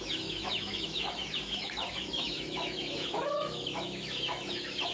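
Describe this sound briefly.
A flock of native chickens: many chicks peeping thickly without pause.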